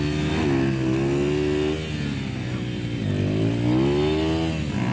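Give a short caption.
Dirt bike engines revving hard under load as the bikes struggle up a muddy hill climb, their pitch repeatedly rising and falling.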